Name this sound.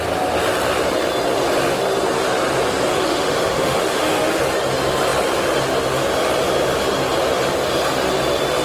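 motorcycle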